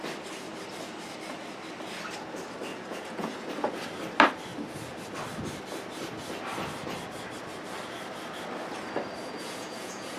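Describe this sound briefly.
Cloth rubbing a beeswax finish into a wooden block, a soft steady scrubbing, with a few sharp knocks as the wooden piece is handled on the board.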